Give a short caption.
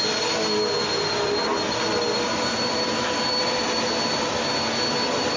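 Bagless upright vacuum cleaner running with a steady motor whine.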